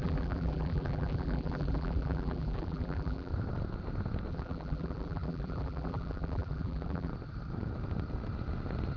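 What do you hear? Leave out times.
2007 Honda Shadow Aero 750 motorcycle riding at speed, with the wind buffeting the bike-mounted microphone over its V-twin engine running. The noise is loud and steady.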